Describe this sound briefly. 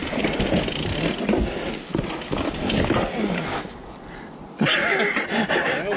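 Mountain bike descending rocky dirt singletrack.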